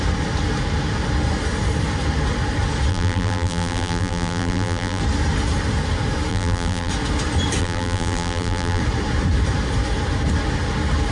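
Steady low rumble of a train in motion, with a brief louder knock about nine and a half seconds in.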